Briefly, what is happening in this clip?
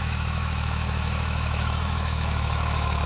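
Farm tractor's diesel engine running steadily under load as it pulls a rotavator through tilled soil.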